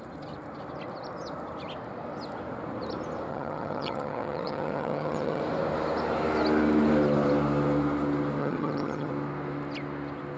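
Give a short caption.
A flock of Eurasian tree sparrows chirping in short, scattered calls while feeding on seed.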